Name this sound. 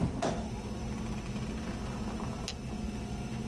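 room tone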